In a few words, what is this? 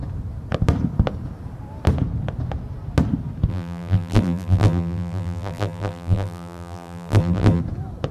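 fireworks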